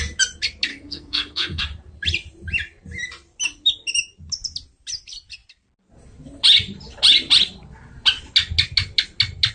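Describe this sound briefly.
Long-tailed shrike singing a long run of rapid, scratchy chattering notes.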